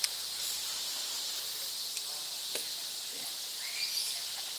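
Steady high-pitched drone of forest insects, with a few faint clicks.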